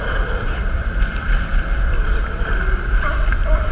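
Water sloshing around a kayak, with wind rumbling on the action camera's microphone, and a crowd of sea lions hauled out on a dock barking faintly, a few short calls near the end.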